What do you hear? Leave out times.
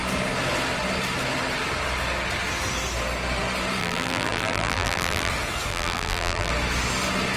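A heavy vehicle engine running steadily without a break.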